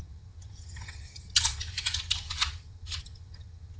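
A handful of computer keyboard keystrokes, sharp clicks a fraction of a second apart between about one and a half and three seconds in, as code is pasted into a text editor, over a steady low hum.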